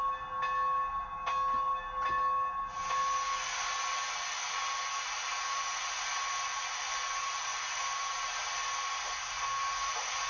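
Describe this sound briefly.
Sound decoder of a model articulated steam locomotive playing recorded steam sounds through its small speaker. There are a few exhaust chuffs.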